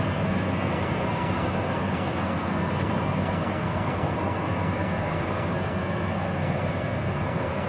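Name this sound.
combine harvester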